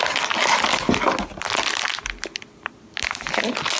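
Crinkling and rustling of candy packaging as a box of marshmallow candies is opened by hand, with a short lull about two and a half seconds in, a single sharp click, then more crinkling.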